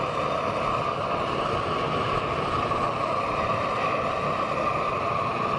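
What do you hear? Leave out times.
Propane torch burning steadily, fed by a hose from a propane tank.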